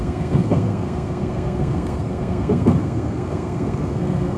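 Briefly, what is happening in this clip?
Nankai Koya Line electric train (set 6510F) running on the rails.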